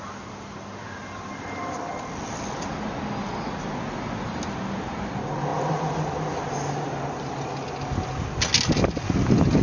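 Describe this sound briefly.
Vehicle going by outdoors, growing louder.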